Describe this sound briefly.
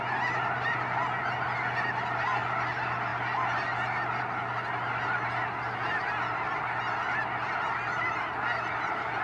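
A huge flock of snow geese calling all at once: a dense, unbroken chorus of overlapping high honks that keeps on steadily.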